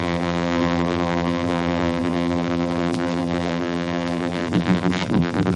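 A steady low mechanical hum in the room, then a quick cluster of sharp knocks and clatters near the end as things are handled and moved about.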